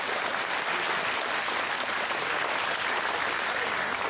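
Theatre audience applauding: dense, steady clapping that cuts off suddenly near the end.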